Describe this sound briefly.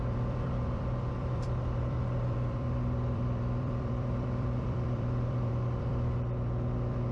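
Cessna 182T's six-cylinder Lycoming IO-540 engine and propeller running steadily at climb power, a constant low drone heard from inside the cabin.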